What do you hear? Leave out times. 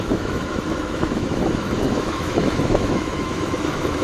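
A vehicle's engine running steadily as it drives along, with scattered short knocks and rattles.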